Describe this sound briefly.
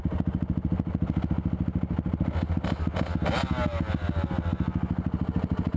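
Dirt bike engines idling with a steady, fast pulsing beat.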